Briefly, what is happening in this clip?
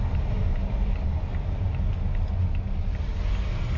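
2018 Volvo XC90 D5 driving slowly, heard from inside the cabin: a steady low rumble of its four-cylinder diesel engine and tyres on the road.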